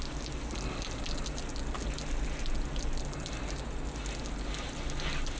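Water from a garden hose spraying and splashing onto a metal barber's chair pedestal and the workbench beneath it, a steady patter with scattered drips.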